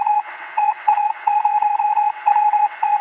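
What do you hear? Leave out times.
Morse code: one steady beep tone keyed on and off in short and long beeps, with a constant hiss of radio static between them, thin and narrow in sound like a radio transmission.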